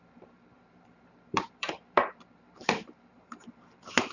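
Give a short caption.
A cardboard trading-card box being opened and its contents handled.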